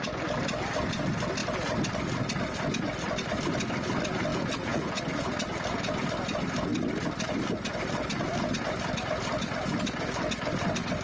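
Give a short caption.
Vintage single-cylinder stationary engine running steadily at idle.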